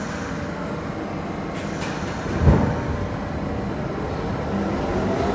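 R62A subway train pulling out of the station with a steady rumble. A single heavy thump comes about two and a half seconds in, then a whine that rises in pitch as the train picks up speed.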